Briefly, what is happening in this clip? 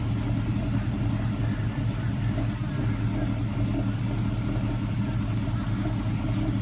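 Square-body Chevy pickup's engine running steadily at low speed as it reverses a boat trailer down a launch ramp.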